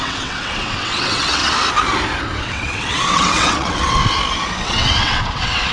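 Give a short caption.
Several radio-controlled model cars driving around a track, the pitch of their motors rising and falling over and over as they speed up and slow down.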